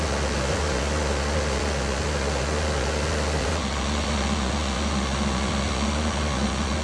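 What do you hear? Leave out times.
Steady mechanical running noise from the Hammelmann DockBoy water-blasting machine, a hum under hiss.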